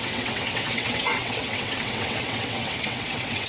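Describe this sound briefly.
Aloo tikkis coated in crushed Maggi noodles deep-frying in hot oil in a pan: a steady sizzle throughout.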